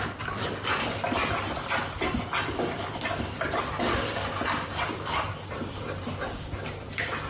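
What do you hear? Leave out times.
A 9-year-old boxer recovering from knee surgery, panting steadily in rapid, even breaths.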